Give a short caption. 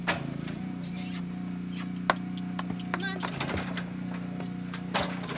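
Steady motor hum from the hydraulic power unit of a cattle squeeze chute, with a few sharp metallic clicks and knocks.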